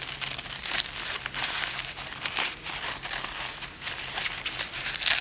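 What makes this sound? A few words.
paper towel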